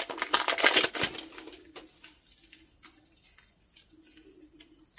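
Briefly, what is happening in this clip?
Small plastic packets of slime being handled and opened: the plastic crinkles and crackles in bursts, with light knocks against the plate as the slime is squeezed out.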